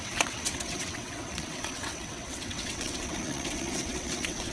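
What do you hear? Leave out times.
Steady low rumble of electric unicycles being ridden: wind on the microphone mixed with tyre rolling noise, with a few faint ticks.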